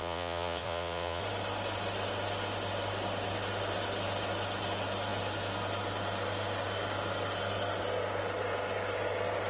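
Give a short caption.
Milling machine spindle running steadily while a 6 mm pilot drill bores into a metal block held in a machine vise, a constant motor hum under the cutting noise.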